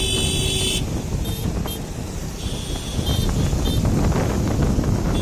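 Wind buffeting and motorcycle engine noise at highway speed, with a vehicle horn held until about a second in, followed by several short high beeps.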